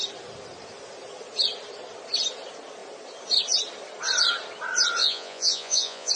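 Songbirds chirping: a scattered series of short, high chirps, with two short, steady lower whistled notes about four seconds in.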